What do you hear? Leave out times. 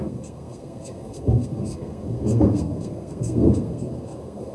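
Sheets of paper rubbing and sliding under hands on a wooden desk.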